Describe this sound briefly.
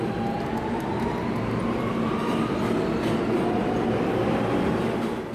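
Subway train pulling away, its motor whine rising in pitch as it picks up speed over a steady rumble.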